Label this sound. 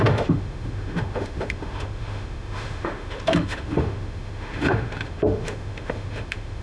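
engine mount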